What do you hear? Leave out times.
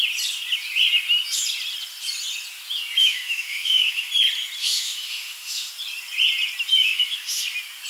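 Songbirds chirping continuously, many short overlapping calls in quick succession.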